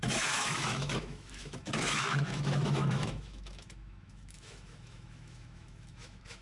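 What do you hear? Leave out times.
Steel shovel scraping and tossing loose stone and asphalt millings into a wooden concrete form, in several loud scrapes.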